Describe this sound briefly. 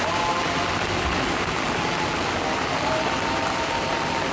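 Steady rain falling on broad lotus leaves and potted plants: an even, unbroken hiss of many small drops.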